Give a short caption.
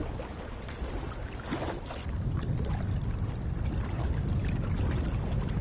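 Fast river water rushing and splashing around an inflatable canoe in small rapids, with wind buffeting the microphone as a deep rumble.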